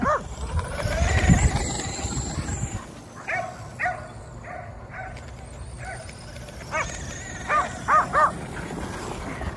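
Kerry Blue Terriers barking in short clusters as they chase: three quick barks near the start, two more around the middle and a run of four near the end. Between the first barks a faint rising and falling whine from the radio-controlled truck's electric motor is heard.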